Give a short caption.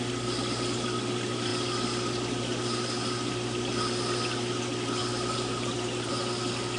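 Saltwater aquarium running.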